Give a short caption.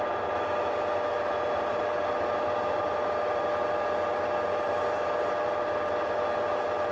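Metal lathe running steadily with a constant whine from its motor and gearing as it spins the chuck holding a steel motor axle.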